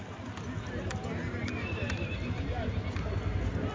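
Horses' hooves thudding on grass and dirt as a saddled horse is led and another is trotted, with people's voices in the background and a steady low rumble underneath.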